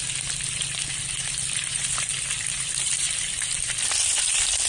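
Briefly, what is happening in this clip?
Chicken wings frying in oil in a wok, sizzling with fine crackles as they are turned with a fork.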